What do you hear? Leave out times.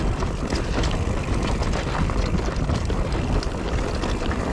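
Mountain bike riding a rough dirt trail: tyres rolling and crunching over the ground, with the chain and frame rattling over bumps and wind rushing across the action camera's microphone.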